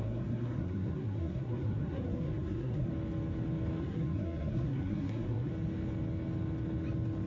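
Inside the cabin of a jet airliner, its engines running with a steady hum over a loud low rumble as the aircraft rolls along the ground. The sound holds level throughout, with no clear build-up of power.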